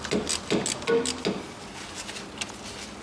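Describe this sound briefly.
Metal tool clicks and clinks as a wrench unscrews the 13 mm oil level plug on a manual gearbox.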